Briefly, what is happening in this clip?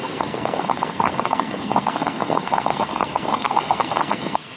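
Water boiling in a pot.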